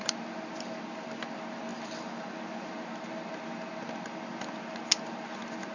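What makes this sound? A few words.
laptop parts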